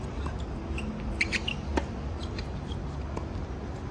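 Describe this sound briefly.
Tennis ball being played on a hard court.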